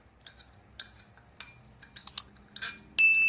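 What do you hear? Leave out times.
Small metal clicks and clinks from a bathtub trip-lever drain assembly being handled and its threaded rod turned.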